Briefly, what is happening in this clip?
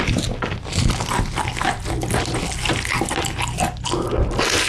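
Close-miked chewing and biting of sauced Korean fried chicken drumsticks: a steady run of crunches, wet smacks and crackles.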